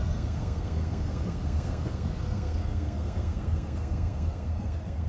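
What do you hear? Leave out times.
Korail Line 1 electric commuter train pulling out of a station.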